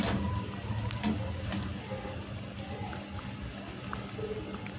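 Besan pakoras deep-frying in hot oil in a wok, a steady sizzle with a few sharp pops, and a brief louder burst right at the start.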